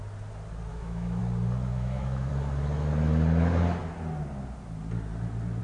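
A Toyota Hilux driving past, its engine note rising and getting louder as it comes by, loudest about three seconds in, then falling away.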